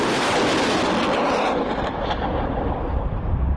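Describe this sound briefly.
Tornado-G multiple rocket launcher firing a salvo of 122 mm rockets.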